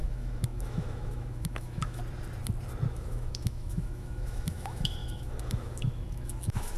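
A steady low drone with soft, regular low thumps about twice a second, swelling in loudness near the end.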